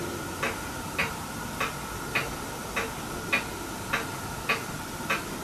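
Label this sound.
clock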